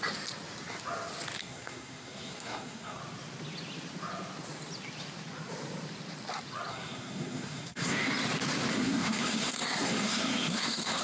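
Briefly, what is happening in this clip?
Brussels Griffon dog sniffing and scrabbling at a rock crevice while hunting a chipmunk: faint, irregular snuffles and scrapes with a few short dog sounds.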